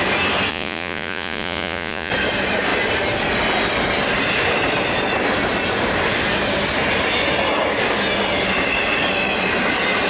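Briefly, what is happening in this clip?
Double-stack intermodal freight train rolling past: a steady rumble of steel wheels on rail with a wavering high wheel squeal and scattered wheel clicks.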